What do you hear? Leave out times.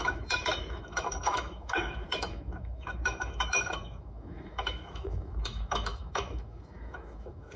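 Metal clinks and clicks of steel bolts and a socket tool being handled while bolts are started into an adapter plate on an electric motor's aluminium block.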